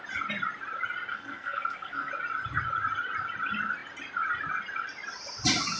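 Cooling water pouring from the forming head of a PVC pipe coupler socketing machine and splashing into its water tank, a steady splash and trickle. A loud hiss starts suddenly near the end.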